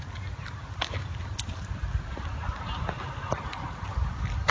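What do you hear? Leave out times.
Outdoor ambience while walking on grass: a low rumble of wind on the phone microphone with a few faint, irregular clicks of footsteps or handling.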